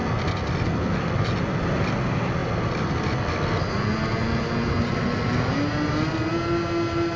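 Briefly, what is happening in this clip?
Electric motor and propeller of a Firebird Stratos RC plane, heard from its onboard camera: a whine whose pitch drops and rises with the throttle.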